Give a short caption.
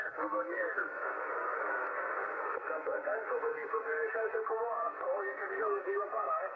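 Voices of CB operators received in lower sideband on a Yaesu FT-450 transceiver, heard through its speaker as narrow, telephone-like radio speech over a steady band hiss.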